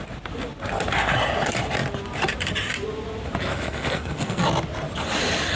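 Cardboard window box with a clear plastic front being handled and turned over, giving several sharp crinkling clicks of the plastic and a brief rustling scrape near the end.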